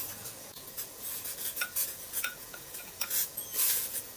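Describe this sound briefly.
Metal kitchenware clinking, tapping and scraping against a stainless steel cooking pot in irregular clicks.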